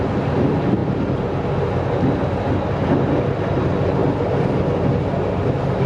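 Vaporetto water bus underway: the steady drone of its engine mixed with water churning and rushing along the hull, and wind on the microphone.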